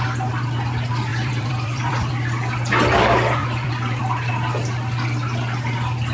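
Aquarium water circulation: a steady light trickle and bubbling of the filter return at the surface over a constant low pump hum, with a brief louder rush of water about three seconds in.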